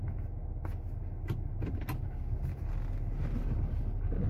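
Steady low road and engine rumble inside a moving car's cabin, with two sharp clicks about a second and a half and two seconds in.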